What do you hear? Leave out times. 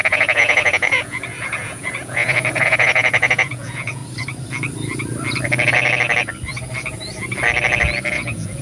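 A chorus of frogs croaking.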